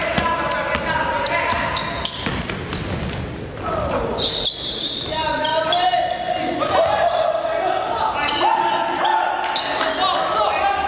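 Basketball dribbled on a hardwood gym floor, with repeated sharp bounces, under players' voices calling out, echoing in a large hall.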